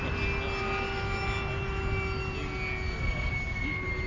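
Electric ducted fan of a radio-controlled Jet Arrows Vampire model jet (Wemotec Midifan with a Mega brushless motor) whining steadily in flight, its pitch sliding slowly down over the second half.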